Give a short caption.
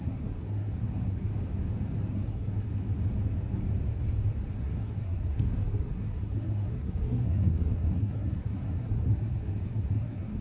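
A car driving along, heard as a steady low rumble of engine and road noise.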